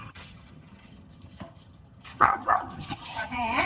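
A dog barks twice in quick succession, sharp and loud, a little past halfway, then gives a short wavering whine just before the end.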